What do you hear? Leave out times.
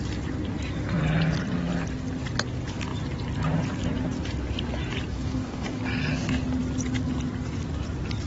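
Several cats chewing and tearing at a cooked chicken carcass, with many small wet clicks of bites and crunches.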